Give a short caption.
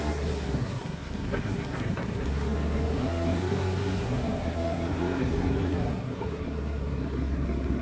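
Motor scooter engine running and revving.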